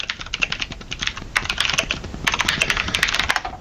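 Typing on a computer keyboard: a quick, irregular run of key clicks that thins out about three and a half seconds in.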